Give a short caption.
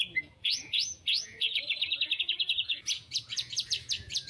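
White-rumped shama singing hard: long runs of rapid, sharp repeated notes, broken by whistles that slide down in pitch.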